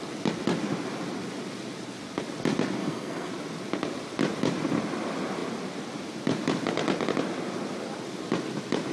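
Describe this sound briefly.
Aerial fireworks shells bursting in an irregular series of sharp bangs, often several in quick succession. Each bang echoes back off the surrounding valley.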